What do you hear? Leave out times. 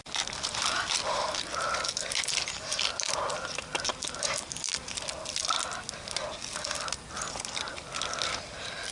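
Shells of grilled prawns being cracked and peeled by hand: a run of sharp crackles, snaps and tearing.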